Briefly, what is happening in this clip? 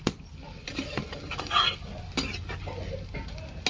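Metal spatula stirring a thick curry gravy with potato chunks in a steel kadai: wet scraping against the pan, broken by several sharp clinks of the spatula against its side.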